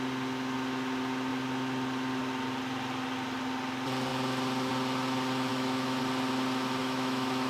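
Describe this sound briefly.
A steady, low mechanical hum with a fixed pitch, over a faint hiss.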